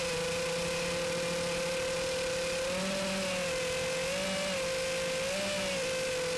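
Furibee X215 Pro FPV quadcopter's motors and propellers whining loudly, heard from a camera mounted on the drone's frame. The steady buzzing tone rises briefly in pitch three times, at about three, four and five seconds in.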